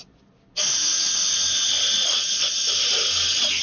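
Powered surgical drill driving a 7 mm cannulated reamer over a guide wire through the fibular head. A steady high-pitched whir with hiss starts about three-quarters of a second in.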